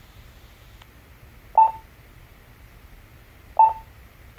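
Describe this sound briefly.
Polara XAV2E-LED accessible pedestrian push button station sounding its locator tone.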